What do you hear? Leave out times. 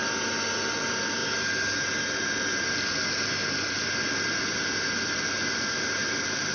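Hair dryer blowing with a steady high whine.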